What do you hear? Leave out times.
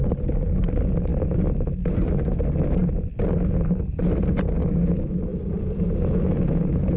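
Mountain bike being ridden on a trail, heard through a GoPro: steady wind rush on the microphone and tyre rumble.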